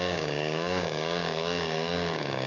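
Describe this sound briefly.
DLE 111 twin-cylinder two-stroke gas engine of a one-third-scale clipped-wing Cub RC plane, growing louder as the plane comes close.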